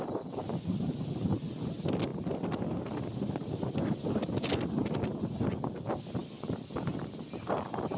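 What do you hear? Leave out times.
Wind buffeting the microphone: a loud, uneven rushing noise that surges and dips.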